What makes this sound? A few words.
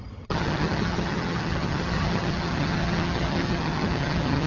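train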